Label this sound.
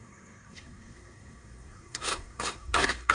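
spoon scraping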